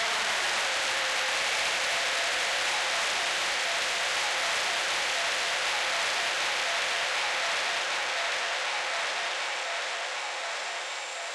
Made with a $5 microphone, Cakewalk and my own VST distortion plugin